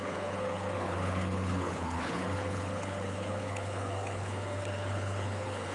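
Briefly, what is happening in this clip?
A motor vehicle's engine running steadily.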